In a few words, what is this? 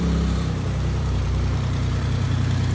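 car engine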